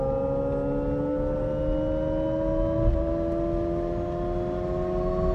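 Alpine A290 electric car accelerating: a whine of several tones that rises slowly and steadily in pitch, over a low rush of road noise.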